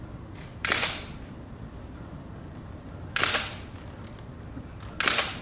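Still cameras' shutters firing three times, each a short sharp burst, about two seconds apart, as a posed photograph is taken.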